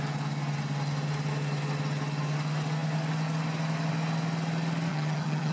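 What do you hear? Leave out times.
GAZ-66 truck's V8 petrol engine running steadily, one even drone that holds its pitch throughout.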